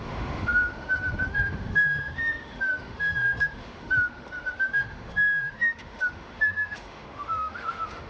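A man whistling a tune: a string of short, clear notes stepping up and down within a narrow range, starting about half a second in and ending near the end.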